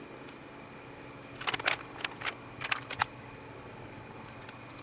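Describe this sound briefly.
Hands handling a thin plastic-film solder paste stencil and strips of tape over a circuit board: irregular clusters of crinkles and sharp clicks with short pauses between them.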